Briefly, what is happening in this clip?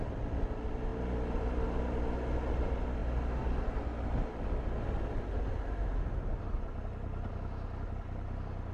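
Triumph Tiger Explorer 1200's three-cylinder engine heard from on board while riding slowly, revs repeatedly rising and easing off through gear changes.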